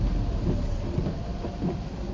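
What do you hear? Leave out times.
Heavy rain beating on a Mazda RX-8 and its tyres hissing through standing water, heard from inside the cabin, with the car's rotary engine running steadily underneath.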